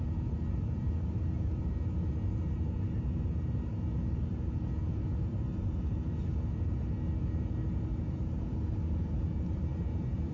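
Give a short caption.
Steady cabin noise of an airliner in cruise-like flight: a loud, even low rumble of the engines and airflow heard inside the cabin, with a few steady humming tones over it.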